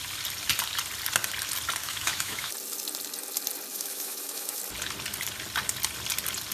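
Pomfret steaks shallow-frying in hot oil in a pan: a steady sizzle with frequent pops and crackles.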